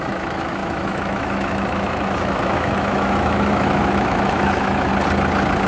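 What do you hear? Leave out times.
New Holland 675E backhoe loader's diesel engine running, its revs rising and falling several times as the front loader bucket is raised and lowered.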